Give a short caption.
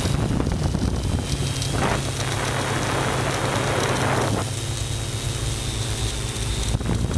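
Steady hum of an aircraft's motors and propellers, with wind rushing over the microphone.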